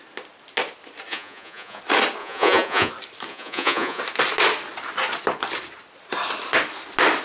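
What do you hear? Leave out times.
Packing tape being cut and pulled off the top of a cardboard box, with the cardboard crinkling and scraping under the hands.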